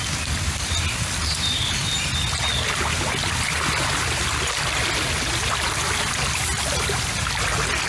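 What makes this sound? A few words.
water splashing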